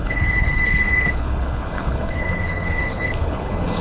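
Ford F-150 Lightning's power front trunk closing, its warning beeper giving three steady high beeps, each about a second long and about two seconds apart.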